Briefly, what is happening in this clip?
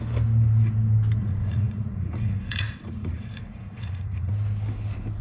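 Threads being cut by hand with a 3/8"-16 tap in a T-handle tap wrench into an aluminum block: scattered metallic clicks and ticks from the wrench and tap, a few of them sharp.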